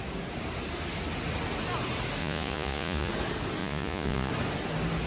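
Steady rushing noise from a moving log flume ride, without a break and with no distinct splash or impact.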